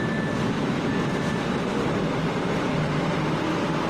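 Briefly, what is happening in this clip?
Rhaetian Railway train pulling out of a station, heard from an open window: steady rumble of wheels and running gear.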